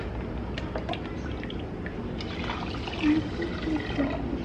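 Water scooped with a plastic pitcher from a plastic storage drum and poured into a metal pot, splashing and trickling, with a few light clicks and knocks.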